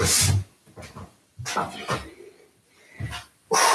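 A man's short, separate breaths and soft effort sounds as he gets down from standing to lying on his back on an exercise mat, with a louder one near the end.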